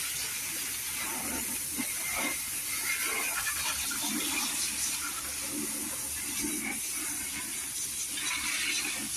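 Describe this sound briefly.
Steady hissing spray of a service-station high-pressure washer or spray gun working over a scooter, with a low machine hum underneath at times and a few short knocks.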